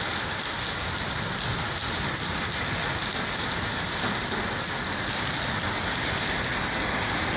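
Steady rain falling, with a few sharper drop hits scattered through it.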